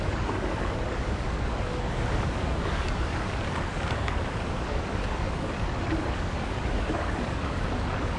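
Steady rushing of flowing creek water, an even hiss with a low rumble and no breaks, with a few faint ticks around the middle.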